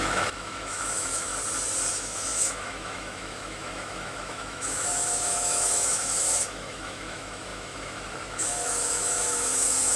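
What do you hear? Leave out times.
Homemade drum sander driven by a 400 W bench grinder runs with a steady whine while its sandpaper drum grinds a rough wooden board.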